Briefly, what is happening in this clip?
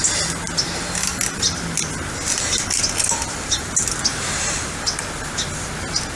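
Stiff steel wire being twisted by hand around a metal post and kennel panel wire.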